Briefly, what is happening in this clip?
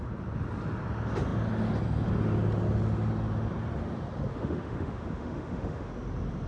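Intermodal freight train wagons rolling past.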